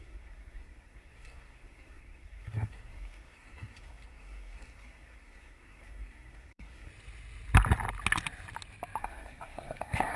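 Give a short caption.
Dog wading and splashing through shallow sea water, heard close up from a chest-mounted GoPro: low wind rumble on the microphone.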